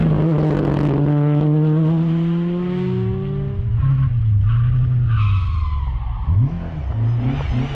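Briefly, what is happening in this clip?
A series of rally cars, among them a Ford Fiesta rally car, passing at speed one after another. The engine notes repeatedly climb and drop through gear changes.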